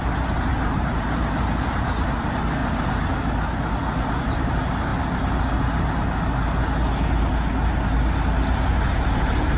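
Small diesel shunting locomotive's engine running steadily as it creeps forward, the low rumble growing slightly louder as it approaches.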